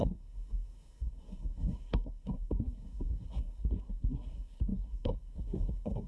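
Homemade glue slime being kneaded and squeezed by hand in a plastic bowl, making irregular clicks, knocks and low thumps that stop shortly before the end.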